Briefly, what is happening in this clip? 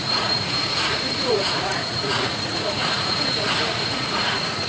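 Union Pacific 844, a 4-8-4 steam locomotive, moving slowly.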